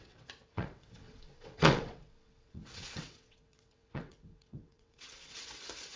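Cardboard box and bubble-wrap packaging being handled: a few knocks and thumps, the loudest about two seconds in, then soft crinkling of bubble wrap near the end.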